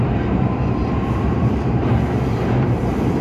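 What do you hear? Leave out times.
Toei 5500-series subway train pulling away from a station.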